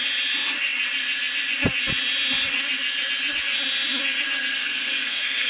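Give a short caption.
A swarm of honeybees buzzing steadily as they fly around the hive box.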